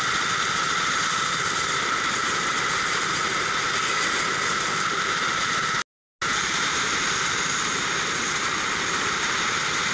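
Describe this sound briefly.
Vertical band saw running and cutting through short lengths of log, a steady high-pitched whine over a rushing hiss.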